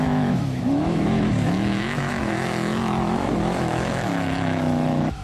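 Off-road race truck's engine running hard, its pitch rising and falling again and again as the driver works the throttle. The sound cuts off abruptly near the end.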